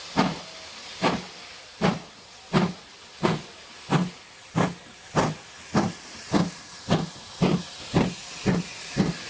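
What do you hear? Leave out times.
Steam locomotive starting away: a steady hiss of steam from its open cylinder drain cocks.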